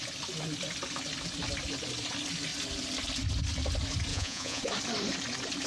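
Spring water pouring in thin streams from carved stone spouts and splashing steadily onto a stone basin. There is a brief low rumble a little past the middle.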